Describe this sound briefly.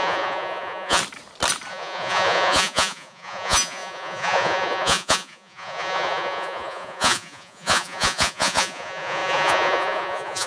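Gunshots, some from a pistol, fired singly, in pairs and in quick strings of up to about six.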